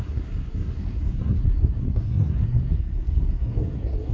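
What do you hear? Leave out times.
Wind buffeting the microphone: a loud, gusting low rumble that surges and drops throughout.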